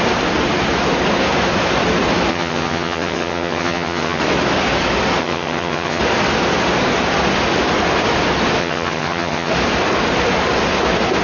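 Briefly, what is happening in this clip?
Steady rushing water noise in an echoing indoor pool hall, even throughout with no distinct splashes.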